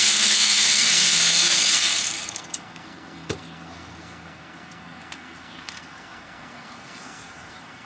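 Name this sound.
power tool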